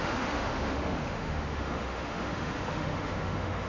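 Street traffic: cars driving past, a steady mix of engine hum and tyre noise.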